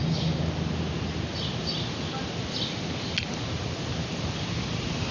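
Outdoor ambience: a steady low background noise with faint, short bird chirps now and then, and a single sharp click about three seconds in.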